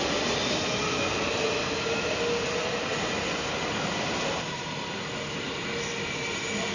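Helsinki Metro train running through an underground station: a steady rumble of wheels on rail with a few steady whining tones over it, easing slightly about four and a half seconds in.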